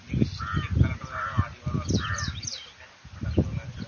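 Bird honking three times in quick succession, goose-like calls, over low rumbling.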